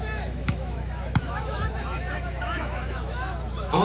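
Crowd of spectators chattering and calling out around the court, with two sharp slaps of a volleyball being hit by hand less than a second apart, the second louder, and a fainter knock after them. A steady low hum runs underneath.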